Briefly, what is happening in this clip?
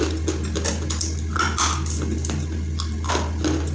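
Dry lumps of Hyderabadi khadi (edible white clay) being bitten and chewed, giving irregular sharp crunches and cracks, a few of them louder, over a steady low hum.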